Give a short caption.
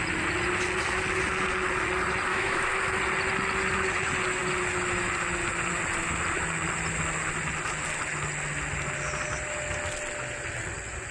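Wolf Warrior electric scooter riding along a concrete path: steady tyre rumble and wind noise.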